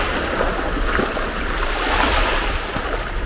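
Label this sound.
waves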